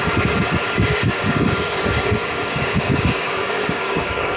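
Electric irrigation water-pump motors running with a steady hum, with wind gusting and buffeting the microphone.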